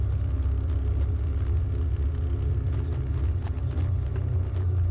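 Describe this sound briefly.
Off-road vehicle engine running steadily under load while climbing a steep, rocky dirt trail.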